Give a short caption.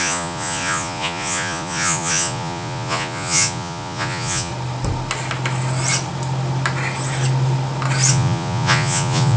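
Small Swiss Army knife blade drawn down the ceramic rods of a Spyderco Tri-Angle Sharpmaker.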